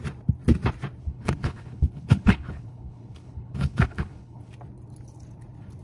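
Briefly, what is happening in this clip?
Kitchen knife rough-chopping onion and celery on a cutting board.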